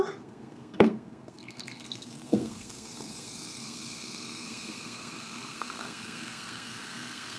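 A can of peach sparkling water being opened for ASMR: a click, then a sharper pop about two and a half seconds in, followed by a steady fizzing hiss of carbonation close to the microphone.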